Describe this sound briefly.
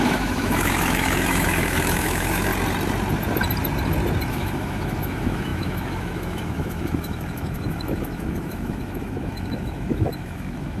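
Mahindra Yuvo Tech+ 4WD tractor's diesel engine running steadily as the tractor works a muddy field with a rotavator.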